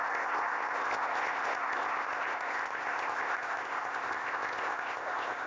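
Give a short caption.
Large audience clapping.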